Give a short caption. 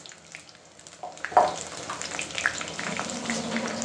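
Batter-coated aubergine slices (beguni) deep-frying in hot oil, a steady sizzle full of fine crackles.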